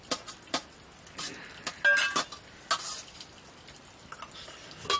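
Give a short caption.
A metal spoon clinking and scraping against a steel plate in irregular taps as rice and mushroom curry are mixed and scooped.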